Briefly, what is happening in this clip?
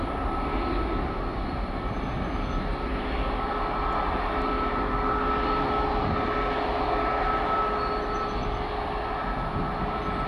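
Boeing 737 jet engines running at high thrust on the runway: a loud, steady jet noise with a fan whine held at one pitch.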